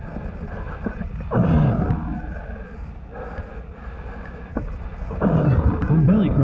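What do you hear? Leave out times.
A man's wordless voice sounds and breathing.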